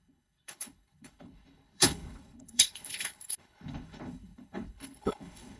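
Hands working rigid PVC water pipes and a red-handled ball valve: scattered light clicks, then two sharp knocks about one and a half and two and a half seconds in, followed by softer handling noise.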